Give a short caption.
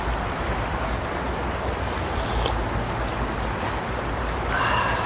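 River water flowing steadily in the background.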